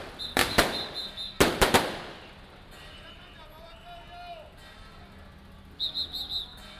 Firecrackers and fireworks, Many people gathered at the intersection, Matsu Pilgrimage Procession